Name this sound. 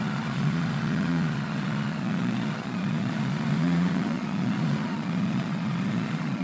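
car engine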